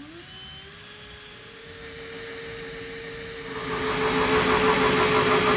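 Cordless drill spinning a hole saw into a wooden door. The motor whine rises as it spins up, then holds steady. About four seconds in, the saw teeth bite into the wood and the cutting grows much louder.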